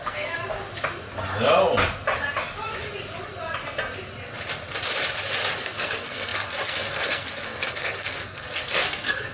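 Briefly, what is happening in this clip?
Food being stirred in a frying pan on a gas hob: a utensil clicks and scrapes against the pan.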